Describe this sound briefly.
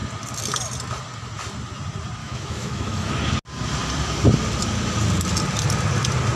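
Metal hand tools clinking and knocking against each other and the floor.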